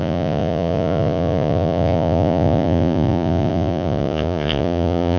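2021 Blue Bird All American RE school bus's rear engine idling, heard from inside the cabin as a steady low hum of several tones.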